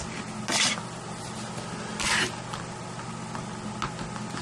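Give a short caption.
Card stock and double-sided craft tape being handled: tape pulled from the roll and laid along a card edge, its backing peeled off, and the card panels pressed down, giving paper rustles and scattered sharp clicks and taps.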